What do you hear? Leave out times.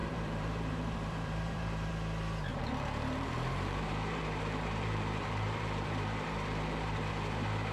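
Toro 616Z zero-turn mower's engine running steadily while the mower stands still, warming up after its first start of the year.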